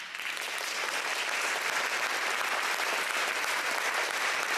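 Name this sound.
applause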